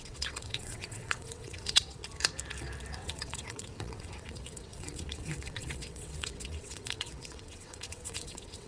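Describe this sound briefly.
Kitten chewing and biting raw fish, a close run of small, irregular wet clicks from its mouth, over a low steady hum.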